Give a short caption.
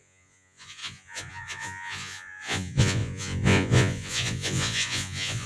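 Roosters crowing repeatedly, about five long crows.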